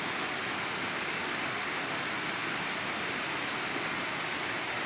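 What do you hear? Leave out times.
Diyaluma Falls, a tall waterfall in heavy flow, giving a steady, unbroken rush of falling water.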